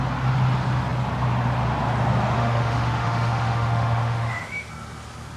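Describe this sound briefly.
Mini FPV racing quadcopter's motors and propellers buzzing as it flies past at speed, a steady hum under a broad rushing hiss. The sound swells.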